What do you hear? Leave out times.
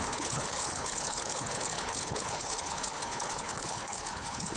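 Road bike coasting fast downhill: the rear freehub ratchet buzzes steadily under rushing wind on the microphone, with clicks and rattles from the bouncing bike-mounted camera.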